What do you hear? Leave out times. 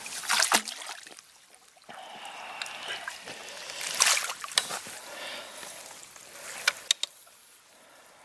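Irregular scuffing, scraping and knocking of someone moving about on a stony lakeshore and handling a landing net, with water sloshing at the bank.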